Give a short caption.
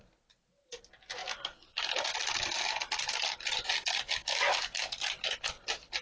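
Plastic seasoning sachet crinkling in rapid crackly bursts as it is squeezed and shaken out over the pan, in three spells with pauses between.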